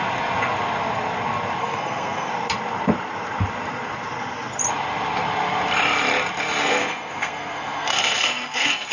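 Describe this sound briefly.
Wood lathe spinning a square wooden cot-leg blank while a hand-held chisel cuts it round.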